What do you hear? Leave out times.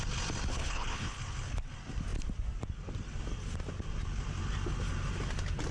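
Pickup truck idling, with knocks and clunks as someone climbs into the cab.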